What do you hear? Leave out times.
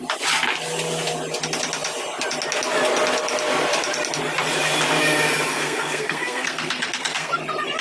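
Wooden mallet striking a chisel into a carved wooden panel in irregular taps.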